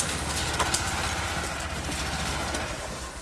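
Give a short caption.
Engine of a small open utility vehicle running and fading steadily as it drives away.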